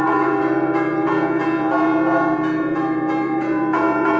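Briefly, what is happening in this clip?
A ring of five swinging church bells tuned in C, rung by hand in the Emilian 'a slancio' style. Strikes come in quick, overlapping succession over a steady hum of the bells' long-lasting tones.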